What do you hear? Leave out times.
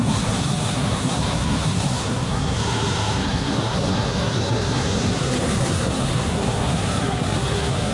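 A hot air balloon's propane burner firing into the envelope to inflate it.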